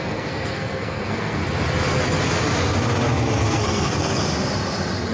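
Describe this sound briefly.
Twin rear-engined jet airliner passing low overhead. Its engine noise swells to a peak as a high whine falls in pitch.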